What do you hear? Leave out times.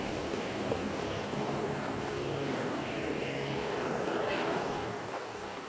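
Four-wheel-drive engine working under load as the vehicle crawls down a rock ledge.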